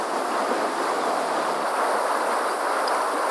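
Shallow river running over rocks, a steady rushing of water.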